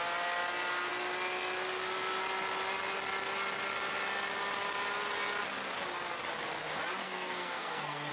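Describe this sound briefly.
BMW E46 M3 race car's inline-six engine heard from inside the cockpit, climbing steadily in pitch under full throttle.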